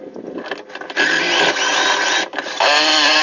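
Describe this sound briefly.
Cordless drill driving a mounting screw through a charge controller's bracket into a plywood wall. The motor runs in short spurts among clicks of handling.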